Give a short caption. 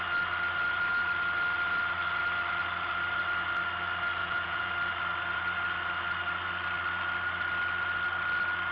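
Tractor engine running steadily at road speed, with a steady high-pitched whine over it.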